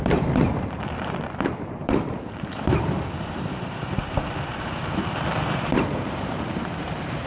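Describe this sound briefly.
Aerial fireworks shells bursting overhead: about twenty sharp bangs at irregular intervals, some coming in quick pairs.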